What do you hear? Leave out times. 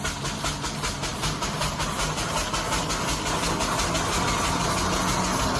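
Steam traction engine running along a lane towing a living van.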